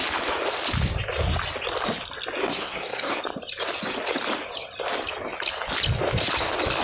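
Footsteps through grass and dry brush, an irregular series of soft crunches and rustles as someone walks.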